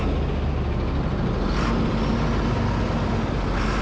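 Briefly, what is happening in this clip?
Vespa S125 scooter's single-cylinder four-stroke engine running steadily on the move, under a heavy low rumble of wind on the helmet camera's microphone.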